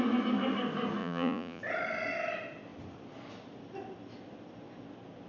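A performer's loud, drawn-out non-word vocal noise with a steady pitch for about a second and a half, then a shorter, higher vocal sound about two seconds in. After that, only quieter noise from the room.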